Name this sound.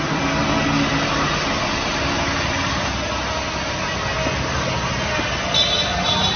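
vehicle engine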